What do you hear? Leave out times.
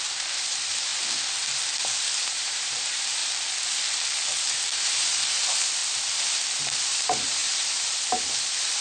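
Grated carrots and chopped onion sizzling steadily in a frying pan, stirred with a wooden spoon that knocks against the pan a couple of times.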